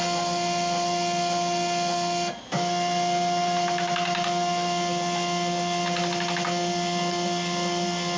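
Stepper motors of a DEGEM robot trainer running with a steady whine that drops out briefly about two and a half seconds in, then resumes. Two short runs of rapid clicking come midway. The whine cuts off suddenly near the end.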